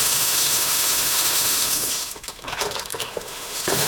Poznan, Piatkowo district - rusty water
opening a faucet after water shortage. some nasty rumbling coming from the pipes.
Poznań, Poland, 25 March 2015, 12:27